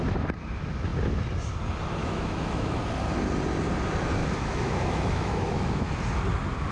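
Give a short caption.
Road traffic noise, a steady low rumble of engines and tyres, with wind buffeting the microphone.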